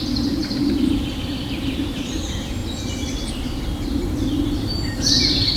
Lasne, Belgique - In the woods
Recording of the birds in the woods. The bird is a European Robin.